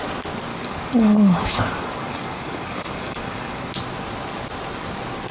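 Fingernails picking at the backing paper of foam tape on a small paper cutout: faint, scattered sharp clicks and ticks, about seven over a few seconds. A short hummed 'mm' about a second in.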